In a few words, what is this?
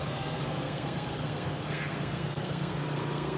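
vehicle engine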